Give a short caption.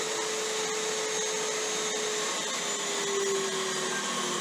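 A 7 1/4-inch handheld circular saw runs steadily with its motor whining as it is pushed along a straight edge, ripping a long, very shallow-angle scarf cut in a wooden strip.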